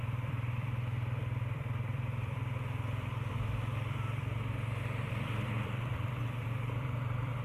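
Motorcycle ridden at a steady cruise: a steady low engine note under road and wind noise, heard from the rider's seat.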